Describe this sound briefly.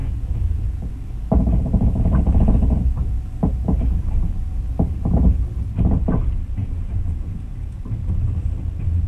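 Train running along the track, heard from on board.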